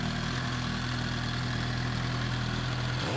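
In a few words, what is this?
motorcycle engine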